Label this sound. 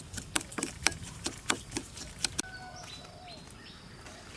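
birds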